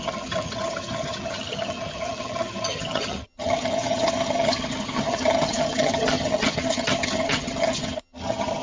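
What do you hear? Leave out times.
Water running steadily.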